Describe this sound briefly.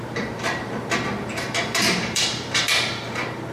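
Small metal clinks and taps as bolts and fittings are handled and fitted against the steel rail of a metal bed frame. There are about ten sharp clicks.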